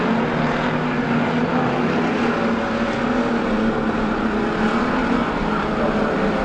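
Engines of several street stock race cars running hard as a pack laps the track, a steady, loud drone of overlapping engine notes that rise and fall as the cars pass.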